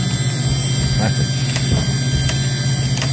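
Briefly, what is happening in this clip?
Hitachi VS40 machining center's spindle running at 8,000 RPM with a steady high whine of several tones over a low hum.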